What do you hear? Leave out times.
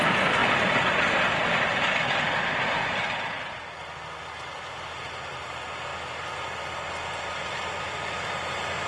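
John Deere 7R 310 tractor's six-cylinder diesel running under load while it pulls a trailed disc cultivator through the soil.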